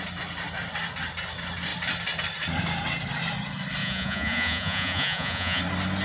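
Caterpillar D6R crawler bulldozer working under load, pushing a pile of gravel with its blade: the diesel engine runs steadily, its pitch rising and falling as the load changes, with the steel tracks squealing and clanking.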